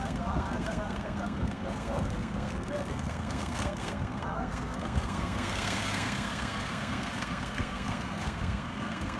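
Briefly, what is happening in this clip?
Street traffic ambience: a steady low rumble of engines.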